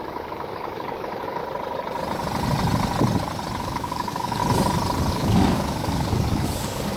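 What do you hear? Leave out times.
Scania R410 truck's 13-litre six-cylinder diesel idling steadily.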